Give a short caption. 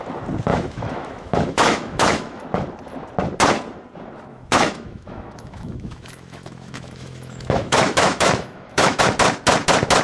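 AR-15-style carbine fired semi-automatically in strings of sharp shots: pairs and short bursts with pauses between.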